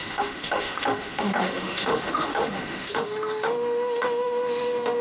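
Wood fire crackling in an open hearth: sharp irregular pops, about two a second. About two and a half seconds in, a steady held note starts and carries on under the crackle.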